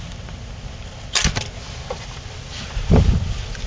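A single sharp plastic click about a third of the way in as the wiring connector is unplugged from the throttle position sensor, followed by a short low thump near the end.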